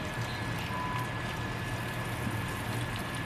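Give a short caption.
An egg frying in grease in a pan, sizzling with faint crackles, over a steady low hum.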